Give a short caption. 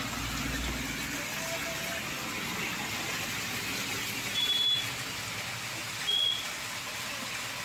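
Stream water cascading and splashing over rocks, a steady rushing.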